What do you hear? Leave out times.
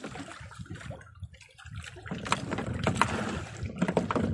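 Sea water sloshing against a small outrigger boat with wind buffeting the microphone, and light clicks and rustles as the handline is worked by hand.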